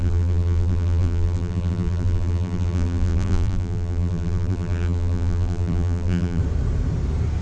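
Steady low road and engine rumble heard from inside the cab of a moving pickup truck.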